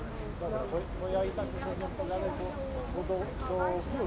siting not do far from the entrance to inner castle yard
Malbork, Poland, 13 August 2014